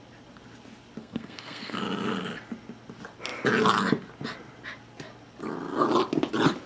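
Corgi puppy growling in excited play, in three bursts: one about one and a half seconds in, a loud short one about three and a half seconds in, and a longer broken spell near the end.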